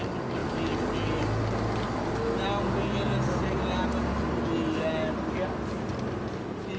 Porto, Rue Alexandro Herculano - homeless chant
a homeless man chanting in front of a cafe. buses leaving and arriving at the bus depot nearby.